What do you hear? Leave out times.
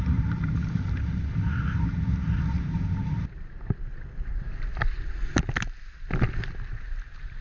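Wind rushing over the microphone on top of the hiss and rush of a kiteboard skimming through choppy whitewater.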